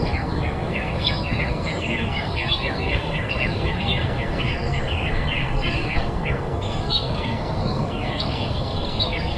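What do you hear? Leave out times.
A flock of birds chattering, many short calls overlapping in quick succession, over a steady low background rumble.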